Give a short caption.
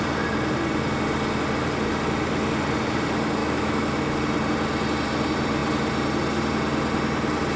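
A 6.4L Power Stroke V8 diesel engine in a Ford F450 bucket truck running steadily at idle, driving the hydraulics that work the articulating bucket boom.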